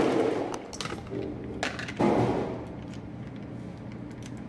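Kitchen clatter: two noisy knocking, scraping bursts, one at the start and one about two seconds in, with scattered clinks of metal or glass. A steady background hum runs underneath.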